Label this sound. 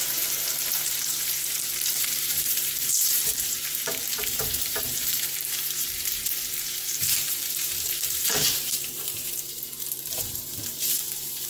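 frying food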